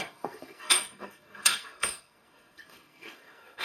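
A handful of sharp metal clinks and knocks, each with a brief ring: a wrench and clamp hardware against the cast-iron drill-press table as the clamped brass strut is loosened and lifted off.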